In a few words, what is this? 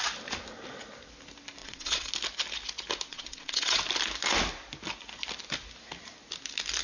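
lint roller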